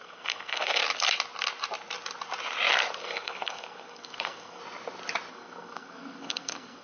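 A British Shorthair kitten crunching dry kibble from a plastic bowl: faint, irregular crunches and clicks.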